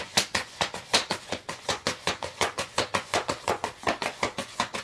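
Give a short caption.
A deck of tarot cards being shuffled by hand.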